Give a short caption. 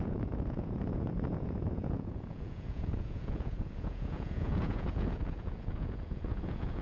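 Loud wind noise buffeting the microphone while riding a Honda Innova 125 motorcycle, with its small single-cylinder engine running underneath the buffeting.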